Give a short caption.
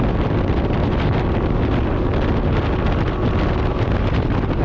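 Steady wind rush buffeting the microphone at riding speed on a Can-Am Ryker 900, with the three-wheeler's running and road noise underneath.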